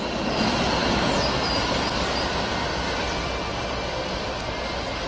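Siemens 3000 series electric multiple-unit commuter train running away along the track, a steady rumble of wheels on rail that slowly fades.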